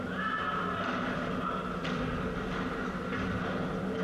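A padel ball bounced on the court a few times before a serve, sharp knocks about a second apart, over a steady low hum in a large hall. A high wavering sound runs through the first second or so.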